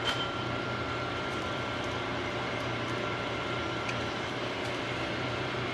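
Steady low hum of workshop machinery with a thin high whine over it that fades out about two-thirds of the way through.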